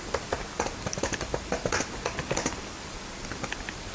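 Typing on a computer keyboard: a quick, irregular run of key clicks that thins out after about three seconds.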